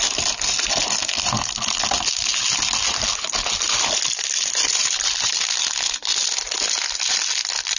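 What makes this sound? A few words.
plastic bag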